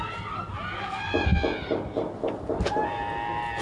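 High, drawn-out cries, the last held steady near the end, with a single thump about one and a half seconds in.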